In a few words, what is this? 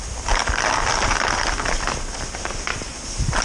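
paintball gun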